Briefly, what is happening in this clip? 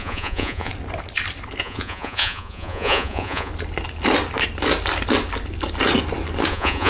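A person eating close to the microphone, with wet chewing and many sharp crunches and mouth clicks.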